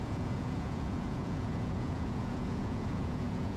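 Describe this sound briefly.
Combine harvester running steadily while harvesting corn: a constant heavy engine and threshing drone with several held tones over a low rumble.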